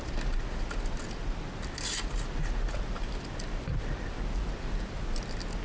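Hook-and-loop straps on a motocross knee brace being torn open, with one loud rasping rip about one and a half seconds in and shorter rasps and clicks later as the straps and buckles are undone. A steady low rumble runs underneath.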